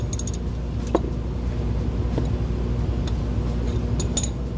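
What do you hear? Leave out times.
Socket wrench and extension clinking against the oil drain plug and metal underside of an ATV as the plug is worked loose.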